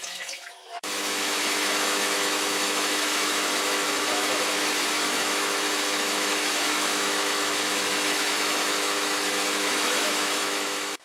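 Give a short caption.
Milk pouring from a steel milk can into a stainless-steel bulk milk cooler tank, a splashing, rushing stream.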